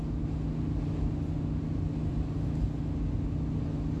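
Steady engine drone and road rumble heard from inside the cabin of a car cruising along at an even speed.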